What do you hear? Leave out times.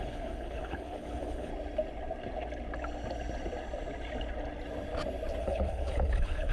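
Underwater sound in an aquarium tank.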